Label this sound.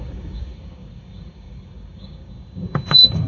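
pump motor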